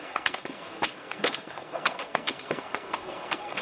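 A blade chopping coconuts with quick hacks, about two sharp strikes a second, in a slightly uneven rhythm.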